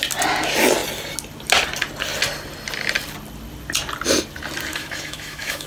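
Close-up eating sounds: chewing and small mouth noises with scattered light clicks, two sharper clicks just under two and about four seconds in.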